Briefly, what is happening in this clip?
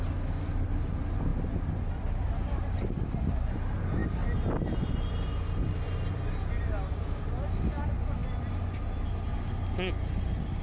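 Steady low drone of a passenger ferry's engines heard from the open deck, with wind on the microphone.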